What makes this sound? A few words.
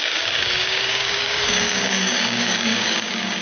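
grinder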